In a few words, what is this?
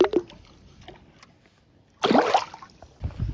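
fish splash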